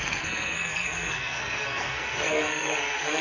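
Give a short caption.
Brushless motors and 10-inch propellers of an FPV quadcopter spinning up.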